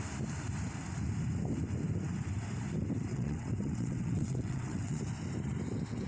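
Loud, fluttering low rumble of wind buffeting the microphone, over a combine harvester running at a distance as it cuts wheat.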